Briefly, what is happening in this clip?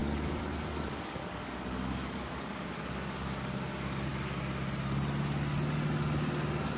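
Several diesel farm tractor engines running together under heavy load as they pull in a chained line through soft ploughed ground, a steady, loud engine drone whose pitch shifts a little as they work.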